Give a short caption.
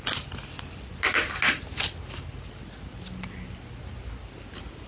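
Slime being pushed out of the cells of a plastic ice cube tray and squeezed by hand: many small sticky clicks and crackles, with a few louder crackling bursts now and then.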